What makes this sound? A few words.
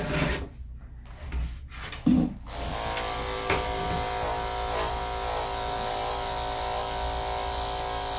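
dog clipper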